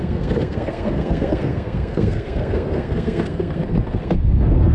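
Wind buffeting the microphone while small waves lap against a plastic kayak hull, with a few light knocks; the wind rumble grows louder near the end.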